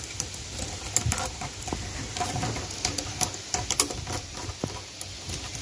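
A cat scratching its claws on a weathered wooden plank: a quick, irregular run of small scratching clicks.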